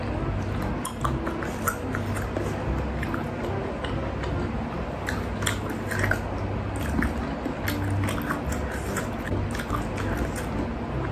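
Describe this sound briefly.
Close-miked eating: mouth sounds of chewing and slurping bakso in broth, with a metal spoon clicking against the bowl now and then, over the steady low hum of an electric fan.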